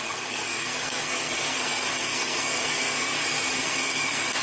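KitchenAid Artisan stand mixer running steadily at medium speed, its flat beater working an egg into creamed butter and sugar in the steel bowl. A faint high whine in the motor sound drops away shortly before the end as the mixer slows.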